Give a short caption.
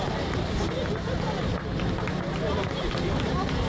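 Indistinct voices of people around an outdoor court talking over a steady low rumble, with scattered light clicks and taps.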